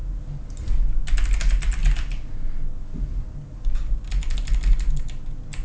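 Computer keyboard typing in two quick bursts of keystrokes, the first about half a second in and the second near the end, as a search term is entered.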